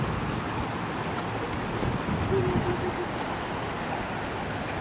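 Steady rush of brown floodwater streaming across a submerged road.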